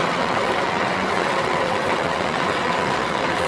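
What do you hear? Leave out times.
Kubota DC105X rice combine harvester running steadily while cutting and threshing.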